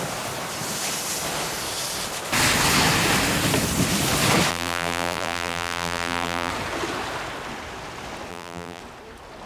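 An open canoe sliding down a snow slope into an icy lake: the hull scraping over the snow, then a loud rush of water starting about two and a half seconds in as the canoe hits the lake, fading away over the last few seconds as it glides out on the water.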